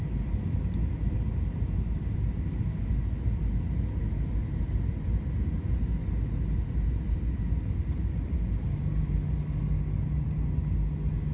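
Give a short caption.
Airbus A320 cabin noise on approach: a steady low rumble of engines and airflow heard from inside the cabin, with a faint thin whine held underneath.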